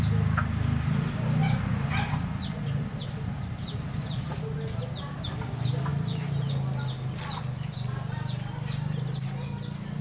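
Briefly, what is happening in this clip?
Chickens clucking.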